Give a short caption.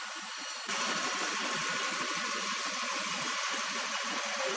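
Horizontal band sawmill running.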